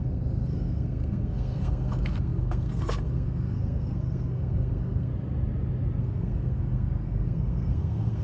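A motor vehicle's engine idling: a steady low rumble with a constant low hum, and a few faint clicks about one and a half to two and a half seconds in.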